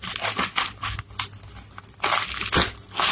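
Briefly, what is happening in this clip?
Thin paperboard product box being opened by hand.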